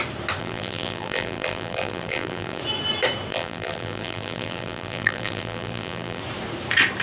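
A raw egg tapped against the rim of a ceramic bowl to crack its shell: sharp clicks about three a second, in groups of two to four. About seven seconds in, a brief crackle as the shell is pulled apart and the egg drops into the bowl.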